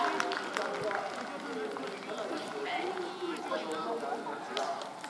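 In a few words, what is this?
shouting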